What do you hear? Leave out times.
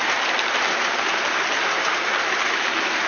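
Model train running on the layout: the locomotive's electric motor whirring and the wheels rolling along the track.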